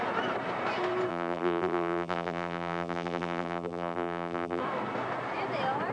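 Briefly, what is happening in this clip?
Miniature park train riding along its track, a steady rumble and rattle throughout.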